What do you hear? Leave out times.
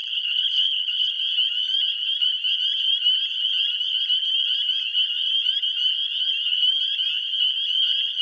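A dense chorus of many frogs calling at once, a steady high-pitched trilling of overlapping calls with no pauses.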